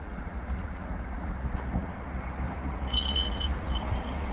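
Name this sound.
road traffic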